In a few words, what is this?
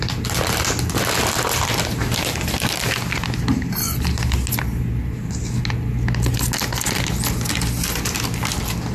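crinkling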